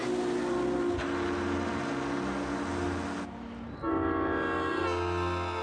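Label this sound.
train whistle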